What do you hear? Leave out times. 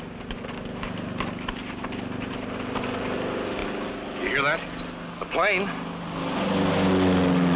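Propeller airplane flying low overhead.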